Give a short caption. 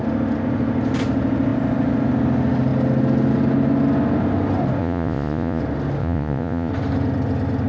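Inside a Mercedes-Benz Citaro diesel single-deck bus: the engine drones and the body rattles as it drives.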